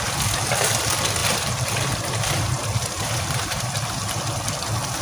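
Onion, tomato and ginger-garlic masala paste frying in oil in a pan: a steady sizzling hiss with small scattered crackles.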